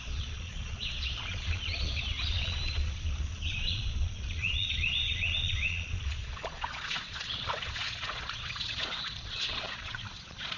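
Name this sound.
river water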